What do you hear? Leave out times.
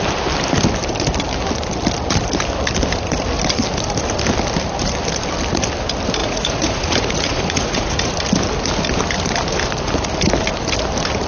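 Wind and blowing snow on open ice: a steady rush with many small, sharp ticks scattered through it.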